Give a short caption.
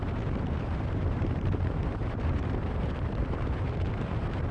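A 26-foot Cheetah Wildcat deck boat running at high speed, about 50 to 64 mph. Wind buffets the microphone in a steady rush, mixed with engine and hull-on-water noise, and the level holds even throughout.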